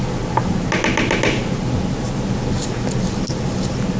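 Light plastic clicks as a toothbrush is picked up and handled for slipping and scoring clay: a quick run of four taps about a second in and a single tap near the end, over faint room hum.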